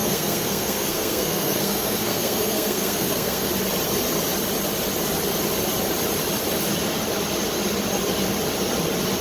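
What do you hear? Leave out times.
Amada FO CO2 laser cutting machine running while it cuts steel plate: a loud, steady, even rush of machine noise with faint steady hum tones underneath.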